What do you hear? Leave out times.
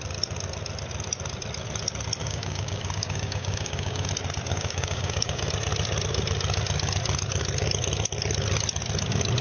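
Harley-Davidson XL1200R Sportster's air-cooled 1200 cc V-twin running steadily at idle through an aftermarket OVER muffler.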